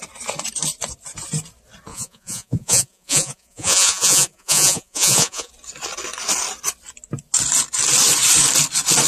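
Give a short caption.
Paper being torn and crumpled by hand.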